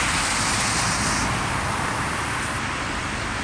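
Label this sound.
traffic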